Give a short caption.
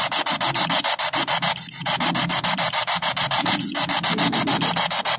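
P-SB7 spirit box (AM/FM frequency-sweep radio) scanning.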